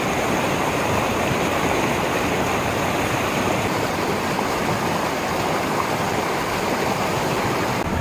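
Mountain stream rushing over rocks: a steady rush of water that comes in suddenly just after the start and turns slightly quieter near the end.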